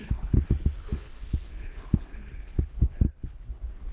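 A run of dull, low thumps, a dozen or so scattered unevenly over a few seconds, such as knocks or rubbing on a microphone or footsteps on a hard floor, with faint talk.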